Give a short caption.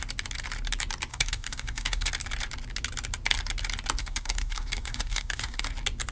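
Continuous fast typing on a Logitech G915 Lightspeed low-profile mechanical keyboard.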